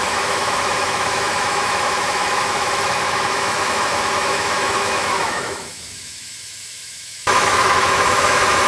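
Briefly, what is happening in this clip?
Shop Fox W1738 wide belt sander running, driven by its 15-horsepower main motor: a steady machine hum with a strong hiss and several steady whining tones.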